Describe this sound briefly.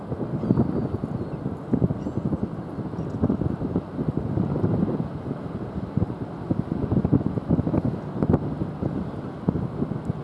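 Wind buffeting the microphone in uneven gusts, over a faint low steady hum.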